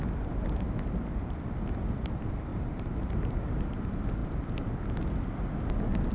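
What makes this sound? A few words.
ocean surf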